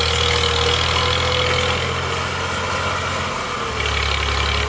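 Tractor diesel engine running under load as it pulls a heavily loaded trolley over a rough track; the engine note shifts about three and a half seconds in.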